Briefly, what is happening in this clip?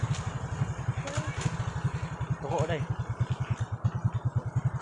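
Suzuki Raider J 115 Fi motorcycle's single-cylinder four-stroke engine running as the bike is ridden along, with a fast, even low pulse.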